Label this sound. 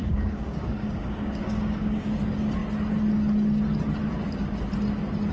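jet ski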